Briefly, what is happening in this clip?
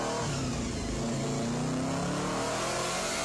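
Honda four-cylinder four-stroke racing motorcycle engine run hard on a rolling-road dyno, revving high through the gears.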